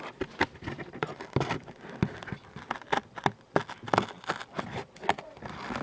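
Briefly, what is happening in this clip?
Cardboard Funko Pop box panels being handled and pulled apart right at the microphone.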